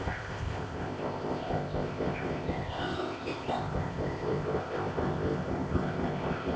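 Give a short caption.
Whitewater rafting ride's raft and ride machinery moving through the water channel.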